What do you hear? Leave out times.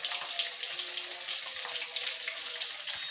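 Masala-coated fish pieces deep-frying in hot oil in a steel karahi: a steady sizzle with many small crackles and pops.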